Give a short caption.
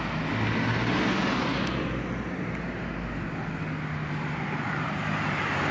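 Road traffic: a vehicle passes, its tyre and engine noise swelling and fading with a falling pitch.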